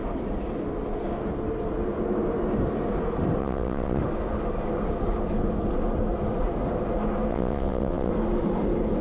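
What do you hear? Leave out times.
Sondors MadMods electric bike ridden over a bumpy dirt trail, its frame rattling and knocking.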